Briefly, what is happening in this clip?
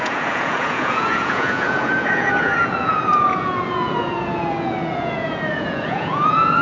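Fire engine siren wailing.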